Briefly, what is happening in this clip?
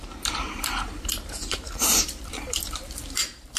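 Close-up chewing of gilo chatpate, a wet spiced puffed-rice snack, with metal spoons clinking and scraping on ceramic plates.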